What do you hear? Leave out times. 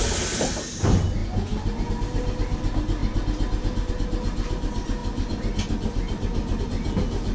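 Mobo 621 electric tram's air equipment while the tram stands still: a burst of air hiss.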